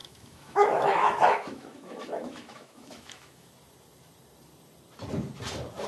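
Dogs play-fighting. A loud burst of barking comes about half a second in, and rougher, noisier play vocalising and scuffling follows from about five and a half seconds in.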